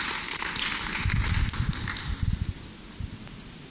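Congregation clapping, fading away over the first two seconds or so. A run of low thumps comes about a second in.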